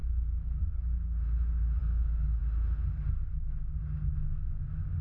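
Steady, loud low rumble of wind buffeting the microphone of a moving vehicle, with the vehicle's running noise underneath.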